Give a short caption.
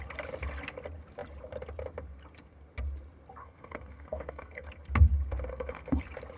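Sea kayak moving through choppy sea: paddle blades dipping and splashing, and waves washing against the hull.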